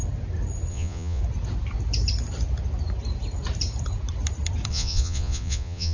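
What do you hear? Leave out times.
Small birds chirping on and off, short high tweets scattered throughout, over a low steady rumble.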